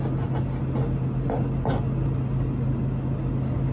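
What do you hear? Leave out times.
A kitchen knife cutting raw turban shell meat on a plastic cutting board.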